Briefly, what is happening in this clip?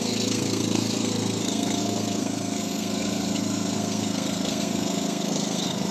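Inboard engine of a motorized outrigger boat (bangka) running steadily under way, over a hiss of wind and water.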